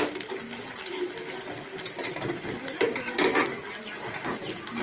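Metal slotted spoon knocking and scraping against a frying pan while turning malpua frying in oil, with the hiss of the frying oil underneath. A few sharp knocks, one near the start and two about three seconds in.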